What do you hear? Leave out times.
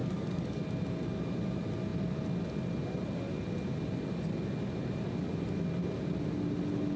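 Steady cabin roar of an Embraer 190 in flight, from its twin GE CF34-10E turbofans and the rush of air, heard from inside the cabin during the descent.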